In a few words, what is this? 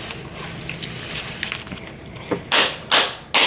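breathing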